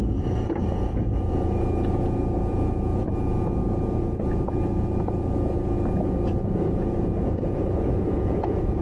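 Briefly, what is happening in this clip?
Sotetsu 9000-series electric train, with Hitachi IGBT VVVF control and right-angle cardan drive, running at a steady pace, heard from inside car 9215. There is a steady rumble with a constant whine and a few faint clicks.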